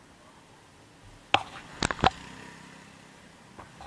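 Three sharp knocks from a hand handling the camera: one about one and a half seconds in, then two close together half a second later, with a faint low hum after them.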